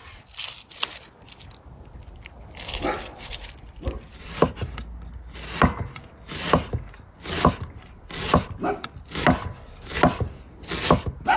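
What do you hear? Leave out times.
A large kitchen knife slicing a red onion on a wooden cutting board.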